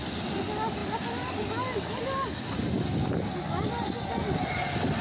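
Covered hopper cars of a freight train rolling away over a street level crossing: a steady rumble and clatter of wheels on rail. About three seconds in comes a brief louder knock, as a car starts across the tracks behind the train.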